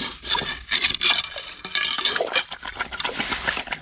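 Quick, irregular clicking and scratching from inside a lobster hole under a rock ledge as a stick probes the sand and gravel. The forager takes the sound for a lobster hiding in the hole.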